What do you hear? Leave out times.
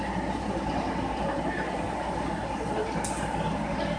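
Fire apparatus diesel engine running steadily, a constant low rumble with a hum, and voices faintly mixed in.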